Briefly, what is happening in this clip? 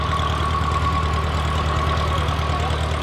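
Airbus Beluga XL's twin Rolls-Royce Trent 700 turbofans running at taxi power as the aircraft rolls slowly along the taxiway: a steady low rumble under a steady high whine.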